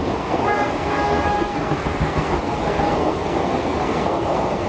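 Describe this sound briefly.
Passenger coaches of an express train passing at speed, a steady loud rolling noise.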